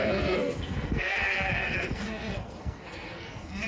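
Zwartbles ewes bleating: a bleat right at the start, a longer one from about a second in, and a shorter, fainter one near the end.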